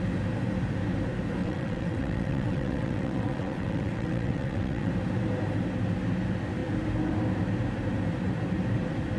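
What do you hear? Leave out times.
Steady rumble of an Amtrak passenger train's wheels on the rails, heard from inside the Superdome lounge car as it rolls along, with faint steady tones and a few light clicks.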